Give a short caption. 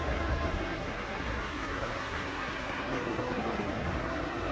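Boeing 777-300ER's GE90 jet engines running on a landing, heard through gusty wind buffeting the microphone.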